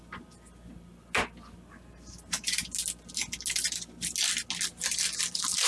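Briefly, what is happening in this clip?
Foil wrapper of a 2014 Strata football card pack being torn open and crinkled. Two sharp clicks come first.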